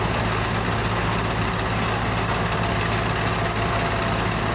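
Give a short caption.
Powerscreen mobile screening plant running: a steady diesel engine hum under the broad, even noise of the screen and conveyors working.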